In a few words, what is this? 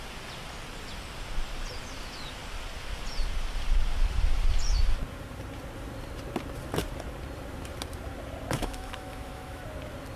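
cassava roots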